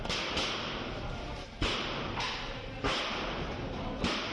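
Fire hose spraying water onto a smouldering heap, a loud steady hiss that surges suddenly every second or so.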